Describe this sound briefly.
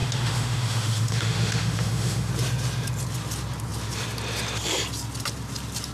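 Light clicks and scrapes of a screwdriver undoing the engine cover fastenings on a Renault Clio 172.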